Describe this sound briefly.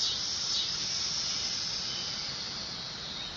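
Dog-day cicada (Neotibicen canicularis) singing: a high, pulsing buzz that swells steadily louder.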